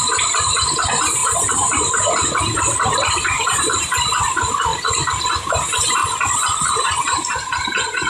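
Rice-paddy ambience: a fast, even chirping chorus of about five calls a second over a steady high drone, with low water sloshing underneath.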